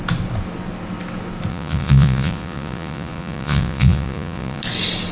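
A few scattered computer keyboard and mouse clicks, a handful of separate presses with pauses between them, over a low steady hum.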